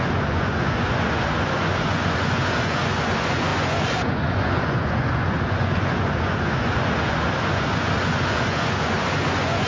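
Steady outdoor street noise: a continuous rumble of wind on the camcorder microphone and distant traffic, with indistinct voices in it. It cuts off abruptly near the end.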